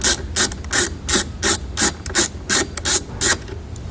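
Ratchet wrench with a 10 mm socket backing a nut off a battery terminal stud. Its pawl clicks in short, regular bursts about three times a second, then stops about three and a half seconds in.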